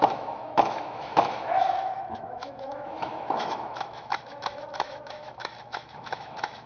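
Airsoft fire: sharp single cracks, three loud ones in the first second and a half, then quicker, fainter shots about two to three a second, with faint voices behind them.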